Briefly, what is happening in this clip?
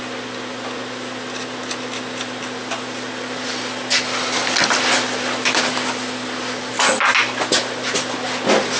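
Metal hand tools and sockets clinking and clattering as they are handled, in scattered clusters of sharp clicks, with a steady low hum underneath.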